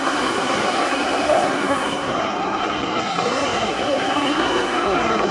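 1/16 scale all-metal Leopard 2A6 RC tank driving and turning on a tiled floor: metal tracks and steel gearboxes running with a steady rattle and whine.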